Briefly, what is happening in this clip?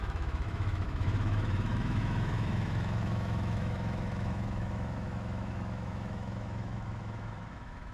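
Motor vehicle engines running close by on a street.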